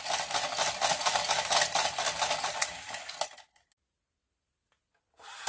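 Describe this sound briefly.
Plastic gear mechanisms of battery-powered novelty coin banks running.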